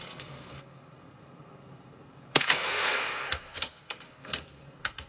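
Suppressed Anschütz 1416 .22 LR bolt-action rifle fires one shot about two and a half seconds in: a sharp crack with a short ringing echo off the indoor range. It is followed by a quick run of metallic clicks as the bolt is worked to eject the case and chamber the next round.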